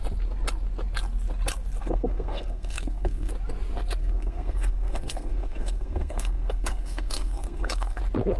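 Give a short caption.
Close-miked eating sounds of pan-fried dumplings being bitten into and chewed, a dense, uneven run of sharp wet mouth clicks and smacks.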